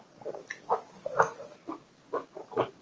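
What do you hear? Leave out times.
Close-miked chewing and biting.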